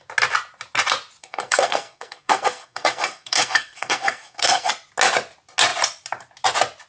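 Metal skewer punching holes in a thin aluminium foil takeaway tray, a short crinkling crackle with each stab, about twice a second, as drainage holes go into its base.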